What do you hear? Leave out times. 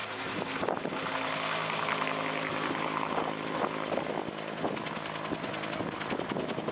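Helicopter flying overhead with a bucket slung beneath it.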